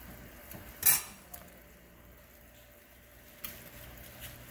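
A sharp metallic clink against the aluminium stockpot about a second in, followed by a couple of fainter clicks, over a low, quiet background.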